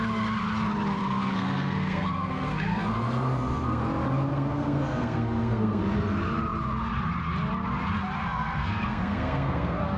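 Several cars drifting in tandem: loud engines revving up and down over one another, with continuous tyre squeal from the sliding tyres.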